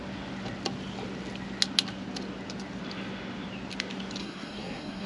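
A few light clicks and scratches from a small bit screwdriver working the fender screws on an e-bike, over a steady low hum.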